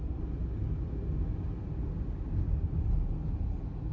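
Steady low rumble of a car's road and engine noise, heard from inside the cabin while driving.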